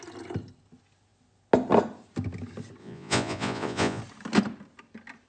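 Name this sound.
water tank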